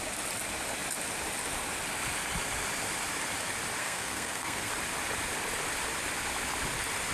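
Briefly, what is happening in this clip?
Shallow rocky stream rushing and splashing over boulders and small cascades: a steady, even rush of water.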